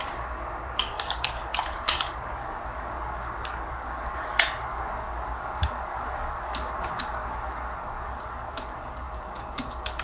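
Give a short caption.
Typing on a compact white keyboard with round keycaps: short, irregular key clicks in quick runs with short pauses, over a steady background hum.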